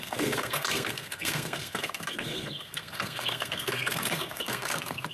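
A brood of young chickens peeping, many short high chirps overlapping without a break, with scattered sharp taps as the chicks peck at the floor.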